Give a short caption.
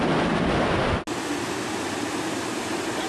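Waterfall pouring over stepped rock ledges into a pool: a steady rush of water.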